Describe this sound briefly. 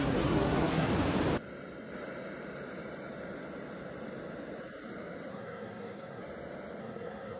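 Steady rushing hiss of ocean surf with no single wave breaks standing out.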